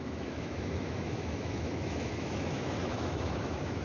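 Shallow sea surf washing in over the sand at the water's edge, a steady rush of water and foam.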